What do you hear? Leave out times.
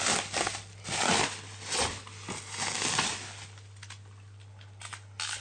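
Packaging being handled and pulled away from boxed toys.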